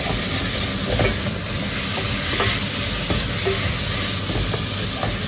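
Raw chicken pieces sautéing in hot oil with onion, garlic and ginger in a pot: a steady sizzle as they are stirred in with a ladle, with a few light knocks of the spoon against the pot.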